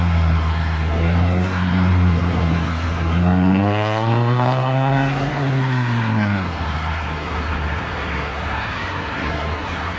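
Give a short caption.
Steady road-traffic noise from passing cars and engines.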